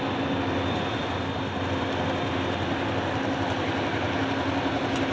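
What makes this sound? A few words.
diesel locomotive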